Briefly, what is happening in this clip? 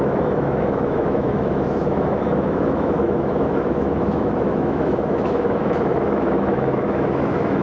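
A steady, loud engine drone with a low hum that stays even and unchanging.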